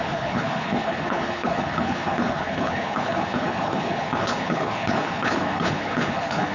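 Razor blade working hardened encaustic wax along a laid-in string on a panel: irregular sharp clicks and scrapes, a few a second, starting about half a second in and coming more often in the second half.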